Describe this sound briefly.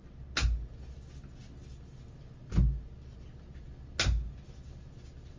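Stack of 2021 Bowman baseball cards being flipped through by hand, one card at a time: about seven short clicks at irregular intervals, each with a dull knock.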